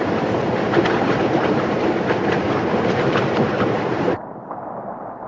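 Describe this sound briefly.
Steady rush of water pouring down a dam's fish ladder of concrete pools.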